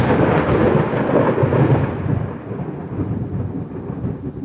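A roll of thunder, loudest in the first two seconds, then rumbling away and fading out.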